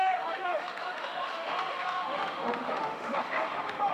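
Several men's voices shouting and talking over one another as footballers and spectators celebrate a goal.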